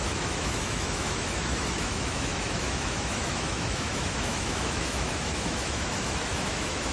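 Muddy floodwater rushing down a steep slope in a torrent: a loud, steady, dense rush of heavy flow.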